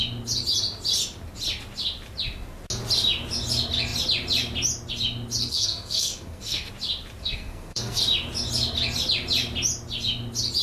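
Birds chirping in quick, high runs of calls over a low steady hum. It is a recorded birdsong track that loops every five seconds or so.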